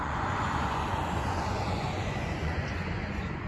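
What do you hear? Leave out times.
Distant Airbus A321 jet engines at takeoff power during the takeoff roll: a steady low rumble.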